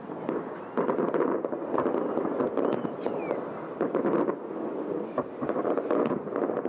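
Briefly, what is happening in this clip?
Aerial fireworks bursting over and over.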